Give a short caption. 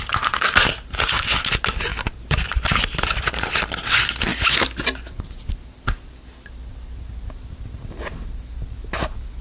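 Plastic packaging crinkling and rustling as it is handled and opened by hand: a bag of nail-drill sanding bands and plastic bit cases.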